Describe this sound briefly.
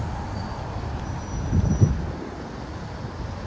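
City road traffic: a steady rumble of cars on the street.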